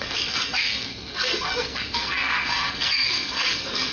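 Latex twisting balloons squeaking and rubbing against one another as they are handled: a run of short, irregular squeaks and rubbery scrapes.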